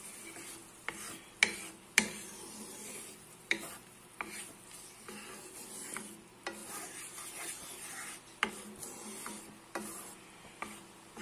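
Wooden spatula stirring a thick ketchup and honey sauce in a nonstick frying pan, scraping and knocking against the pan at irregular moments.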